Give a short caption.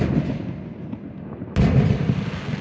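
Aerial fireworks shells bursting: about eight sharp booms at irregular intervals, each trailing off in a long echo, with smaller pops in between.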